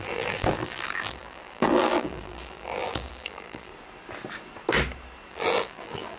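A clear plastic sheet and paper rustling and sliding on a wooden desk in several short bursts, with one sharp knock a little past four and a half seconds in as a paper pad is set down on the sheet.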